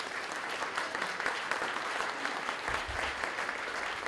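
Audience applauding with steady, dense clapping, with a brief low thud about three seconds in.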